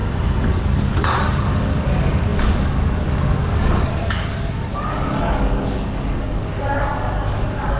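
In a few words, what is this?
motorcycle engine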